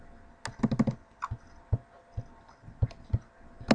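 Irregular clicks of a computer mouse and keyboard, about seven spread over a few seconds, over a faint steady hum.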